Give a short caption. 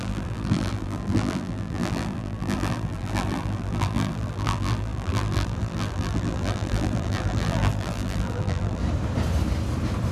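Freight train's boxcars rolling past at a road grade crossing: a steady, loud rumble of steel wheels on rail.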